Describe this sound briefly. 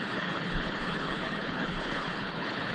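Steady hiss of television static (white noise), even and unchanging throughout.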